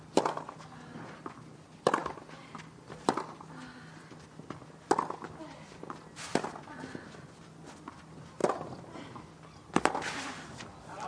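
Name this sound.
tennis ball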